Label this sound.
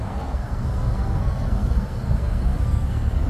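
ambient noise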